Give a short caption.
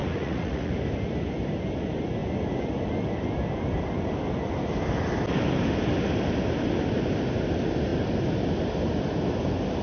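Ocean surf.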